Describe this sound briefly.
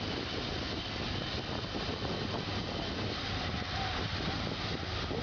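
Gas-turbine passenger train running past: a steady jet-like turbine whine over the rush and rumble of the train on the track.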